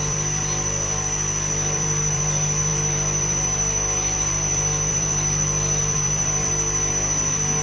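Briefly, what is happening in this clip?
Steady electrical mains hum with a thin high whine, unchanging and with nothing else over it.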